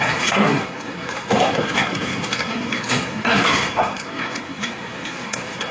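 Plastic switch box, wire and screwdriver being handled as a wire is fitted to the switch terminals: irregular scrapes, knocks and rattles, loudest about half a second in and again about three and a half seconds in.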